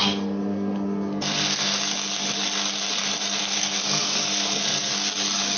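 Stick (MMA) welding arc: after a couple of short crackles as the rod touches the steel, the arc holds from about a second in with a steady, loud crackling hiss, over a steady hum.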